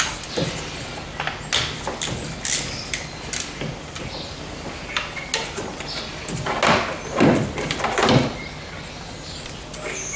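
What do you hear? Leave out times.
Socket wrench with a 10 mm deep socket loosening the glow plugs of a Ford 1.8 TDCi diesel engine: scattered metallic clicks, knocks and scrapes of the tools.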